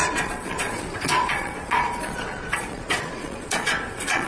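Scattered sharp metallic clicks and clinks of hand tools on car parts, about eight at uneven intervals, a few with a brief ring.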